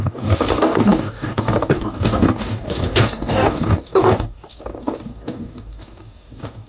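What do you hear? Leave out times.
A cardboard retail box handled and turned in the hands.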